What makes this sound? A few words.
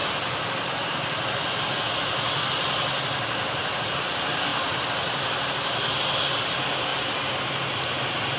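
ambient noise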